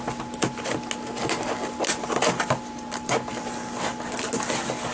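Scissors snipping and scraping through packing tape on a cardboard box: a run of scattered sharp clicks, the loudest about one and a half seconds in.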